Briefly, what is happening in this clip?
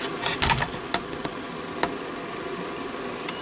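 Small gas torch flame hissing steadily, with a few sharp clicks and knocks from handling.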